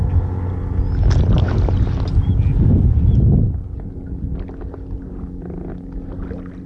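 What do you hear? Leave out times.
Lake water sloshing and splashing around a float tube as it moves across choppy water.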